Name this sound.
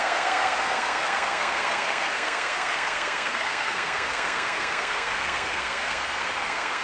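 audience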